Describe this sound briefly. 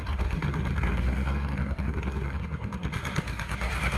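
White farm tractor's engine just after a hard cold start on ether, running loud and uneven, its speed rising and falling as it settles.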